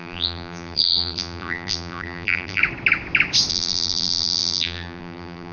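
A bird singing: a rising whistle, then a run of quick high notes that slide downward, then a buzzy trill lasting about a second, ending with one short note.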